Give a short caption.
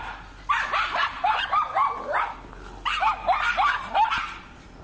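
Several small white spitz dogs barking and yapping aggressively at a cow, in rapid high-pitched bursts.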